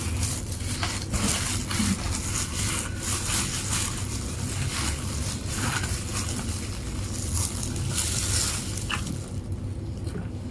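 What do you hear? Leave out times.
Plastic-gloved hands picking apart fried chicken and rice on an opened paper food wrapper.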